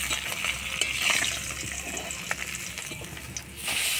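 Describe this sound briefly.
Whole small China puti fish (silver barb) frying in hot oil in a karai: a steady sizzle with many small crackles and pops.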